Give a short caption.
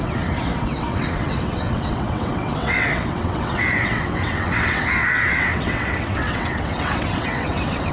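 Short, harsh cawing bird calls.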